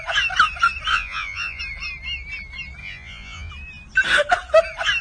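A person's high-pitched giggling: a thin wavering squeal of laughter broken into quick pulses, then louder bursts of laughter about four seconds in.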